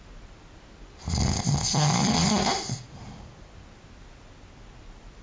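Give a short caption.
A person snoring loud and regularly in sleep.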